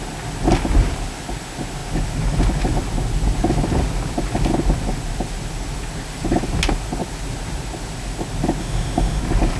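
Low road rumble inside a moving car's cabin, with scattered soft knocks and one sharp click about seven seconds in.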